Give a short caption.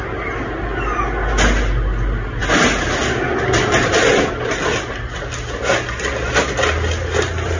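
Irregular clicks, knocks and rustling over a low steady rumble.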